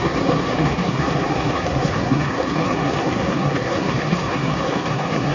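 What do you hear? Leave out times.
Small stream spilling over rocks into a pool: a steady, unbroken rush of running water.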